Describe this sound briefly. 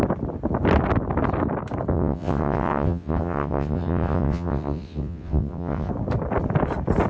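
Wind blowing across the camera microphone, an uneven low rumble broken by frequent short knocks.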